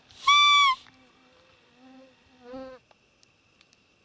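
Roe deer call blown once: a loud, steady squeak lasting about half a second, imitating a roe doe's call to draw in a rutting buck. Fainter, lower squeaks follow around one and a half and two and a half seconds in.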